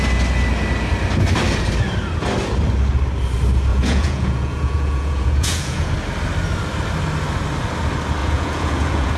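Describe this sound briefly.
Diesel automated side-loader garbage truck working.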